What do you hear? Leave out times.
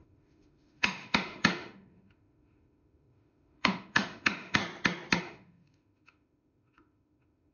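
Hand tools working wood.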